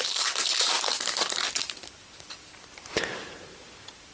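Plastic foil wrapper of a Donruss basketball card pack crinkling and tearing as it is ripped open by hand. The dense crackling lasts about two seconds and then stops.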